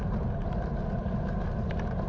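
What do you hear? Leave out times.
Wind buffeting the microphone of a bicycle-mounted GoPro while riding, a loud steady rumble, with a steady hum above it and occasional small clicks.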